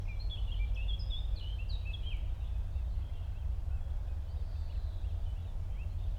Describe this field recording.
08:00 Berlin, Buch, Mittelbruch / Torfstich 1